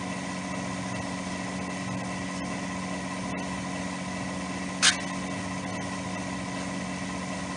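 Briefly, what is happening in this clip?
A steady low electrical hum with a few fixed tones.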